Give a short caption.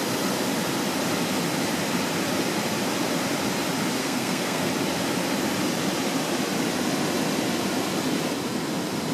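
Steady rush of flowing water, an even noise that holds level throughout.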